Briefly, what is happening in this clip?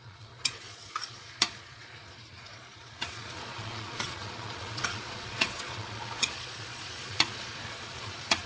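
Metal spoon stirring beans and vegetables in a stainless steel pressure-cooker pot, with many sharp clinks of the spoon against the pot.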